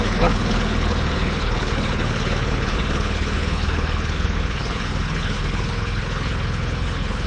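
An engine running steadily at idle, a continuous low hum.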